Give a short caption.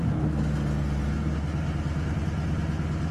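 Chevrolet 5.7-litre V8 of a rollback tow truck idling with the PTO engaged, driving the hydraulics that tilt and slide the Jerr-Dan bed.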